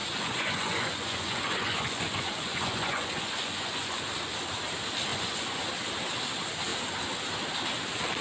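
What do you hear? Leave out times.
Steady background hiss.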